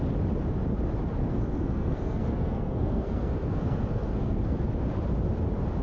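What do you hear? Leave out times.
Steady wind rushing over the microphone of a camera moving along a paved road, a continuous low rumble with no breaks.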